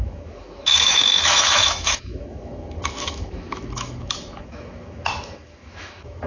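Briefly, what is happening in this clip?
Unboxing handling sounds: small clicks and taps of a metal bag clasp and chain against the box.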